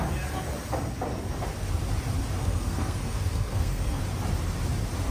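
Paddle steamer Waverley under way at cruising speed: the steady low rumble and hiss of its steam machinery and churning paddle wheels.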